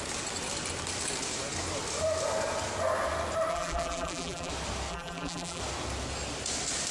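A dog barking twice, about one and a half and two and a half seconds in, over crowd chatter and a low steady hum in a large echoing hall.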